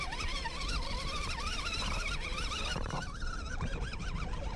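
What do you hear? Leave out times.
Electric motor and gear drive of a 1/10-scale RC rock crawler whining as it climbs. The pitch rises and falls with the throttle and breaks off briefly several times.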